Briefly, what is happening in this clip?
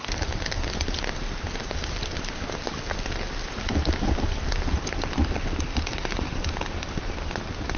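Wood campfire crackling, with irregular sharp pops and snaps.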